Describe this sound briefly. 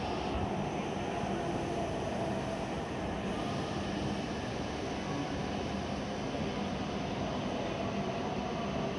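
E7 series Shinkansen train pulling into the platform and braking to a stop.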